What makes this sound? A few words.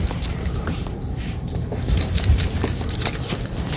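footsteps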